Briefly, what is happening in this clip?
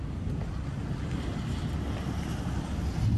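Thunderstorm sound: steady rain and wind noise on the microphone.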